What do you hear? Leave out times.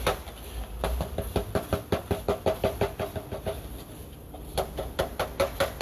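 Screened wooden package of honey bees shaken hard over an open hive to dump the bees in.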